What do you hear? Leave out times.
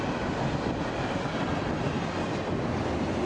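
Freight cars of a mixed freight train rolling past at track speed: a steady rumble and clatter of steel wheels on the rails.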